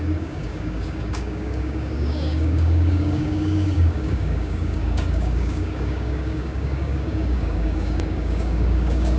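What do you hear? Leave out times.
Interior of a Solaris city bus under way.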